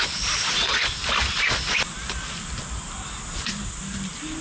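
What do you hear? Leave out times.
Poles of a folding camp cot clicking and clacking together as it is assembled.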